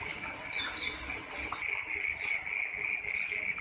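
A steady, high-pitched chorus of calling animals, with a couple of short higher chirps about a second in.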